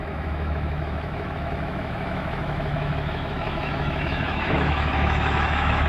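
Ram 3500 dually pickup's diesel engine running at low speed while towing a loaded car trailer, getting gradually louder as the truck draws nearer.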